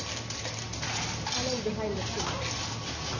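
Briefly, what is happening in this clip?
Spatula stirring shellfish in their shells around a metal cooking pot: repeated clattering and scraping of shells against each other and the pot, with a light sizzle from the hot butter.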